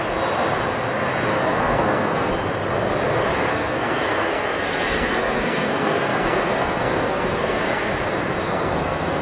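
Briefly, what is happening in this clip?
Boeing 767-300 jet engines at takeoff thrust.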